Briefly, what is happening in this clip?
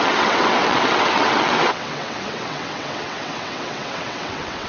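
Small waterfall cascading over rocks, a steady rush of water.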